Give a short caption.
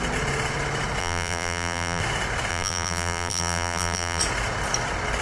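Light clinks of a spoon against a ceramic bowl, a few at a time.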